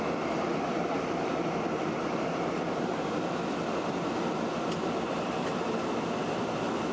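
Boeing 777-300 heard from inside the cabin on its takeoff roll: the engines at takeoff thrust with a steady, dense rumble from the wheels on the runway.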